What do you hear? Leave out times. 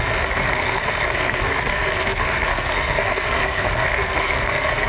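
Motorcycle running steadily at highway speed, its engine note under heavy wind noise on the microphone.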